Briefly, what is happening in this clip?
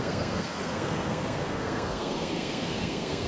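Waterfall crashing into a pool close by: a loud, steady rush of falling water.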